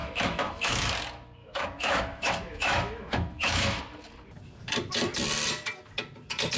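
Cordless impact wrench hammering a bolt in a string of short bursts, the last two longer, as the rear-axle traction bar and shock mount hardware is run in and snugged down.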